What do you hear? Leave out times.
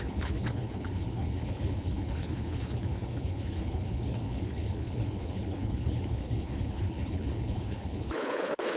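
Steady rushing of river rapids.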